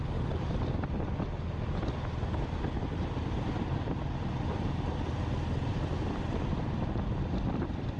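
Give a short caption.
Royal Enfield Classic's single-cylinder engine and exhaust running steadily at highway cruising speed, recorded on the bike, with wind noise over the microphone.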